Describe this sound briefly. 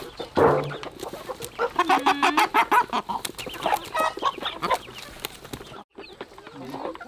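Chickens clucking and squawking, many short calls overlapping, some in quick runs.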